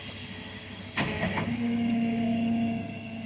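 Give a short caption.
Engine and hydraulics of a tilt-bed shed-hauling trailer running with a steady hum.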